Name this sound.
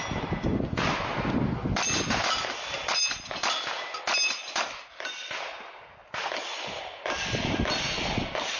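gunshots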